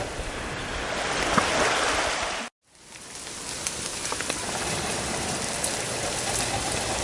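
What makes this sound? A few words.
rain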